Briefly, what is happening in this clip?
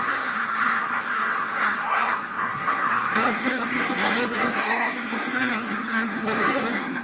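A large flock of domestic ducks, Pekins among them, quacking continuously.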